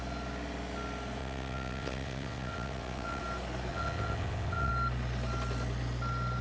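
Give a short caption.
Komatsu PC35MR mini excavator's diesel engine running as the machine tracks about, its travel alarm beeping steadily and evenly. The engine grows louder at times under load.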